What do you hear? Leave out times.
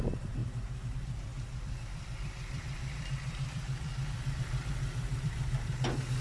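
Chrysler Valiant Charger's V8 idling steadily.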